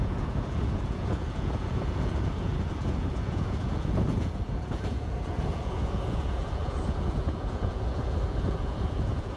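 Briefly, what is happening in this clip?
ET2 electric multiple unit running along the track: a steady, loud rumble of wheels on the rails, with a few sharper knocks.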